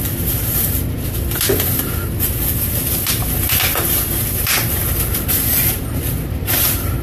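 Hands handling plastic grill parts and their packaging: a scattering of short, sharp clicks and crinkles, the sharpest nearly five seconds in, over a steady low hum.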